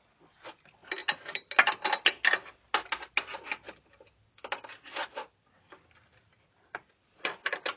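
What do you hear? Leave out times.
Ratchet wrench clicking in short bursts of rapid clicks, over and over, as it turns the forcing screw of a puller on an A/C compressor clutch.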